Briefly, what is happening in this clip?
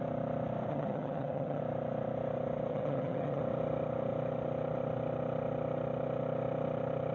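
Honda Rebel 500's parallel-twin engine running at a steady cruise under a motorcycle rider.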